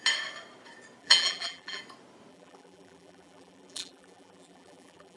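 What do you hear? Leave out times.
Fork and knife clinking and scraping against a dinner plate as food is cut and picked up: a few sharp clinks.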